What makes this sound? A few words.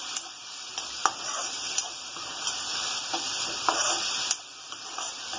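frying onions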